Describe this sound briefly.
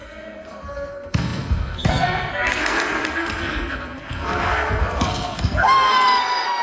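Volleyball rally: the ball is served and hit, with repeated sharp smacks of the ball off hands and the gym floor.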